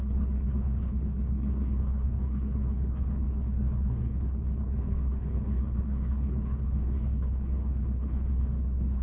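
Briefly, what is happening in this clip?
Inside the cab of a MAN TGX truck cruising at steady speed: the diesel engine drones evenly under the road and tyre rumble, with no gear change or change in revs.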